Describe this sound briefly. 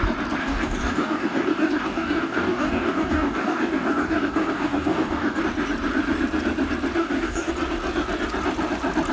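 F-scale (1:20.3) model narrow-gauge steam locomotive and train running along garden track: a steady running noise with fast, fine clicking of wheels and drive over the rails.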